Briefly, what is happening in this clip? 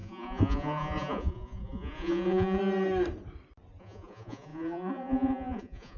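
Cattle mooing: four long moos, one after another.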